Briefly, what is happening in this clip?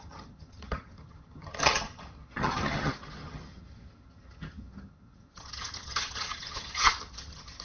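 Foil hockey-card pack wrappers crinkling and rustling in hand as packs are opened, in irregular bursts.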